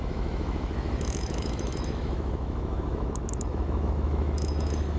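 Spinning reel being cranked, its gears whirring steadily over a low rumble, with a few short sharp clicks.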